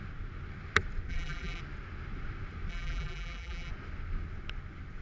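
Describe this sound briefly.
Wind buffeting a helmet-mounted camera's microphone as a mountain bike rides a dirt trail at speed, with the hiss of tyres on dirt. Several sharp clacks come from the bike jolting over bumps.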